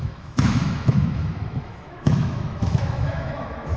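A volleyball being hit three times during a rally, each contact a sharp smack that echoes in the gym, with voices murmuring in the background.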